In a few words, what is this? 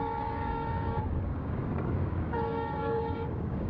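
train horn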